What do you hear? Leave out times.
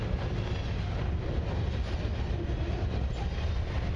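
Freight train cars loaded with highway trailers rolling past close by at speed: a steady rumble of steel wheels on rail, with clickety-clack over the rail joints.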